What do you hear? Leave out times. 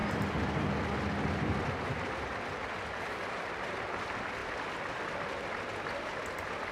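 Basketball arena crowd applauding steadily after a home win.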